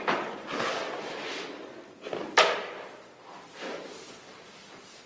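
Goalie's skates scraping and leg pads knocking on the rink surface as he moves and drops into a butterfly slide. There are a few sharp knocks, the loudest just under two and a half seconds in, each trailing off into scraping.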